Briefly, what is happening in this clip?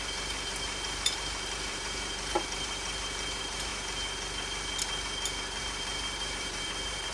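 An engine idling steadily.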